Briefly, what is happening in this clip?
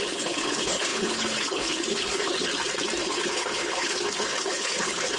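Steady running water with wet splashing as a dog is soaped and washed by hand.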